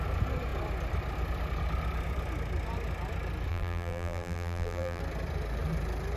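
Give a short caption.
Massey Ferguson 385 tractor's four-cylinder diesel engine running steadily as the tractor drives and turns across a tilled field.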